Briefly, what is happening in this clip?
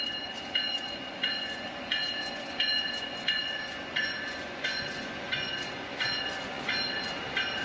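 Amtrak AEM-7 electric locomotive and its passenger cars rolling slowly past. It starts with a steady electric hum.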